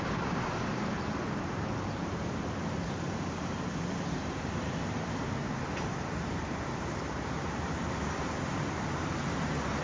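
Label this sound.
road traffic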